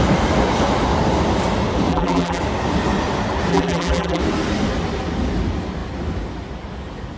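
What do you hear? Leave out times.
Container freight train wagons rolling past close by, with wheels clicking over the rail joints.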